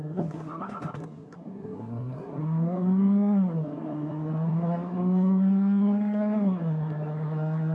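Citroen C5X's 1.6-litre turbocharged four-cylinder engine heard from inside the cabin, accelerating hard in sport mode. Its note climbs in pitch, falls back as the gearbox shifts up, climbs again, and drops with a second upshift near the end.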